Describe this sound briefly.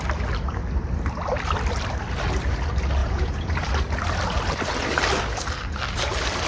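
Rubber wellington boots wading through a shallow stream.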